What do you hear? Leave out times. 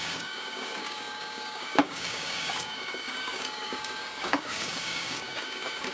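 LAB500 automatic labelling machine running with its feeder and conveyor belt.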